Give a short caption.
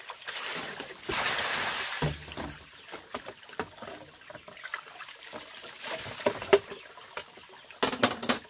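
Water poured and splashed in a few short bursts, with trickling and small knocks between.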